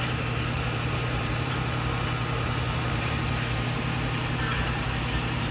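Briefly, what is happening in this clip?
Steady low mechanical hum, even throughout.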